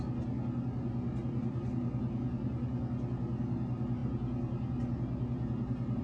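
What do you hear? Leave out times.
A steady low hum that holds an even pitch and level, with a few faint, scattered clicks.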